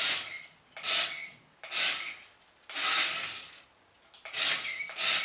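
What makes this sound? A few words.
cat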